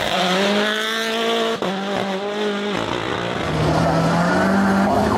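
Rally1 rally car's turbocharged four-cylinder engine running hard at high revs, with a brief cut about one and a half seconds in, then an engine note rising again near the end.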